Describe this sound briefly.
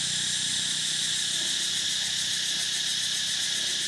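Steady chorus of forest insects, an unbroken high droning buzz, with a few faint clicks scattered through it.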